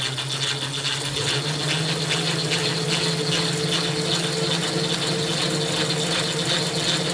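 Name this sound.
hub motor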